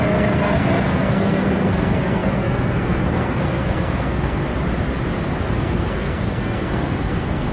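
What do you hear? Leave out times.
Steady city street traffic noise, a continuous wash of passing cars and buses.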